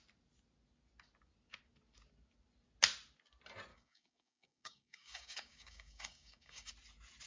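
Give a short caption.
Hands handling a plastic mini tripod and an LED light bar: soft rustles and scattered light clicks.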